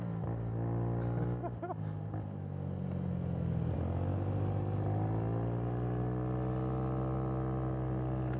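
Four-stroke scooter engine running under way. Its note falls about three and a half seconds in, then climbs and holds steady.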